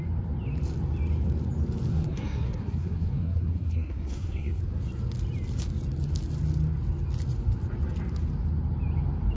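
Dry soil, roots and crispy dead ranunculus leaves crackling and rustling as the plant and its corm clump are worked loose and pulled up by hand. A bird chirps now and then in short runs of two or three notes, over a low steady rumble.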